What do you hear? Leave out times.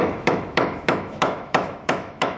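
Claw hammer driving nails into the ash-wood 2x4 frame of a coop.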